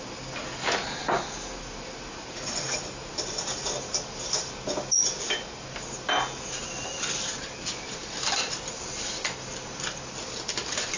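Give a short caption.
Clicks, clinks and scraping of glass and metal being handled as an incandescent bulb is unscrewed and a 200-watt bulb screwed into a light-bulb current limiter for a variac.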